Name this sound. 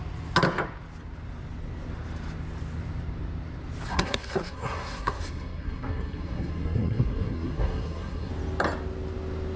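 truck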